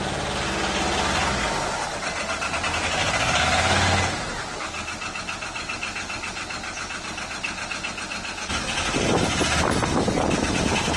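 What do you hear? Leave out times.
Quad bike (ATV) engine running at idle, rising in level several times.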